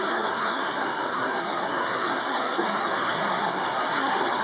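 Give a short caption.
Shallow creek water running over gravel and rocks: a steady rushing and rippling, with a few brief knocks over it.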